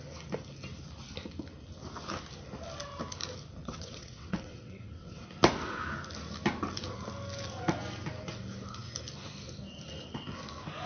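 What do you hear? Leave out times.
Hands kneading soft, sticky bread dough in a stainless steel bowl, working in the margarine and salt: wet squishing and tearing, with a few sharp knocks.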